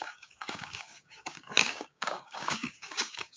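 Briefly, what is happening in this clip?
A small glossy cardboard box being opened by hand: its top flap pulled and worked loose, giving irregular crinkling, scraping and tearing noises of card and packaging.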